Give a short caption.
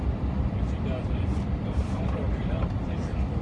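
Steady airliner cabin noise on descent: a constant low rumble of the jet engines and airflow past the fuselage, heard from a window seat inside the cabin.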